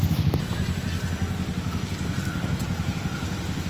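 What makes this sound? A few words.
motorcycle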